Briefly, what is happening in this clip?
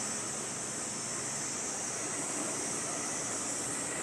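Steady waterside ambience.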